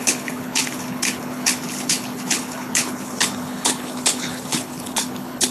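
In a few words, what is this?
puddle splashing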